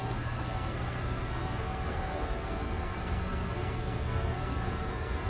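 Electroacoustic film score: a dense, steady, train-like noise, heaviest in the low range, with several thin held tones layered over it.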